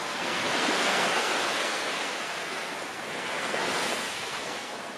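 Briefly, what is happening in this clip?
Small waves breaking and washing up a sandy beach.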